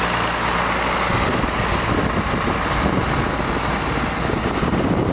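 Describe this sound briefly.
A John Deere 4455 tractor's six-cylinder turbo diesel engine running steadily as the tractor drives, with a steady high whine over the engine note.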